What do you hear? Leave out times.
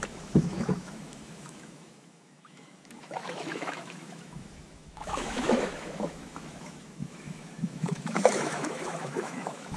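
Kayak moving along a shallow creek edge.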